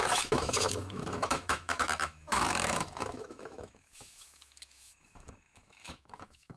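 Beyblade Burst spinning tops clattering and scraping around a plastic stadium bowl, with a loud knock about two and a half seconds in. The sound then drops away to a few light clicks as the tops are picked out of the stadium by hand.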